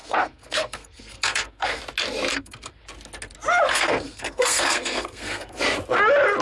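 A scuffle: short cries and grunts from a person mixed with scattered knocks and thuds, as someone resists being tied up.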